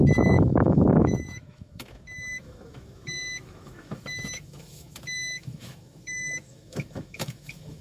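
A car's in-cabin warning chime beeping about once a second, then switching to faster short pips near the end. A loud noisy burst about a second long comes near the start.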